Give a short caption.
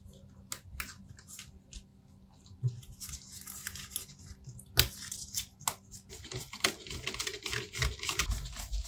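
Gloved hands working over a plastic laptop screen lid.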